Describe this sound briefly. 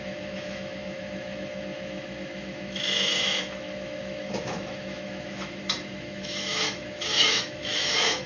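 Wood lathe running with a steady motor hum while a hand-held turning tool cuts the spinning wooden workpiece.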